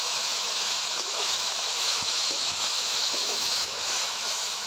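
Shredded cabbage sizzling steadily in hot oil in a steel kadai while it is stirred and tossed with a metal spatula, with faint scrapes of the spatula on the pan.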